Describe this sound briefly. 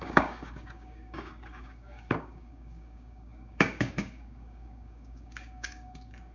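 Sharp taps and knocks of an egg being handled and cracked against a plastic mixing bowl.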